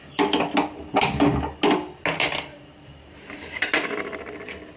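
Metal kitchenware clinking and knocking at the stove around a steel kadai and an oil bottle: about six sharp knocks in the first two and a half seconds, then a softer clatter about a second later.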